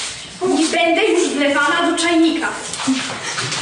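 A child's wordless, whining vocal sounds, wavering in pitch, lasting about two seconds from about half a second in.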